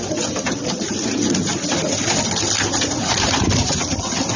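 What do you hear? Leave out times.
Domestic pigeons cooing in a loft.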